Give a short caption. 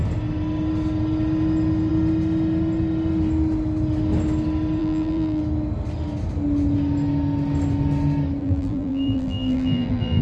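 Škoda 25Tr Citelis trolleybus under way, heard from inside the passenger cabin: the electric traction drive whines, rising in pitch as the trolleybus picks up speed, holding steady.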